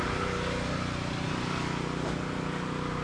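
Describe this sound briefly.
Small gas engine of a pressure washer running steadily.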